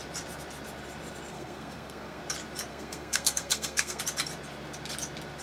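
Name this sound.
plastic joint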